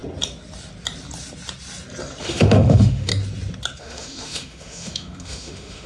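Close-miked eating of roast chicken by hand: chewing and tearing meat, with many small clicks and crackles. A brief, louder low sound comes about three seconds in.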